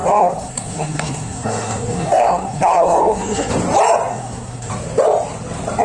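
A dog barking in short, separate barks, about eight times at irregular intervals, over a steady low hum.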